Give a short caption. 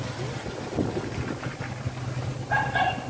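Baby macaque giving high-pitched squealing calls.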